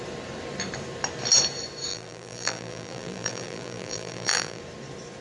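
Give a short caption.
Steel clutch parts (a threaded shaft, a pulley and a hex nut) knocking and clinking against each other and a wooden workbench as they are handled and fitted together. Three sharp knocks stand out.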